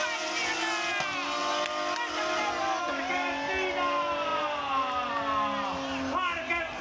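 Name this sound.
race car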